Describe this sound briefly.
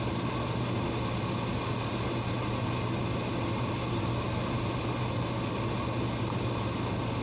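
A steady, unchanging machine hum with a strong low drone. Any knife strokes on the wooden board are lost beneath it.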